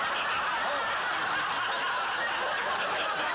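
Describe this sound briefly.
Studio audience laughing, a sustained crowd laugh at an even level after a punchline.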